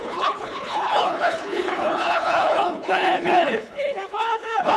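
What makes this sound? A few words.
crowd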